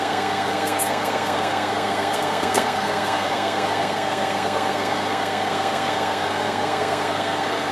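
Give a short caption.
Soldering fume extractor fan running steadily: an even whirring hum with a clear tone in it. A few faint clicks over it.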